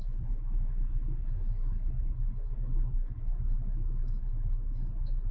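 Steady low rumble, with a few faint ticks from a cable connector being handled and worked loose.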